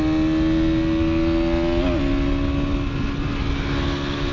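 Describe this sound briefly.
Bajaj Pulsar NS200's single-cylinder engine running under load on the move, over wind rush.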